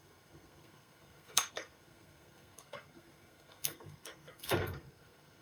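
A crow knocking about in its room: scattered sharp taps and clicks, with the loudest about one and a half seconds in and a fuller, slightly longer knock about four and a half seconds in.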